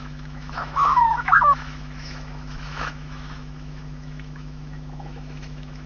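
A bird gives a quick cluster of short, gliding calls about half a second in, with a fainter call a second later, over a steady low electrical hum.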